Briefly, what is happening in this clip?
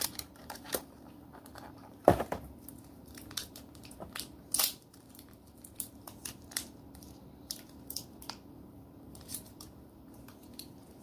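Small plastic toy pieces and their packaging being handled: scattered clicks, taps and crinkling rustles, over a faint steady hum.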